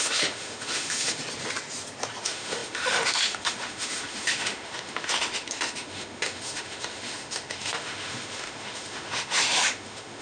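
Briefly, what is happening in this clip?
Cardboard packaging being handled and opened by hand: a box's inner tray sliding out.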